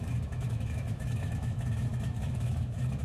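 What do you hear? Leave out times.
1971 Chevrolet Camaro pro street car's engine running at a steady idle, a loud low exhaust note that holds level without revving.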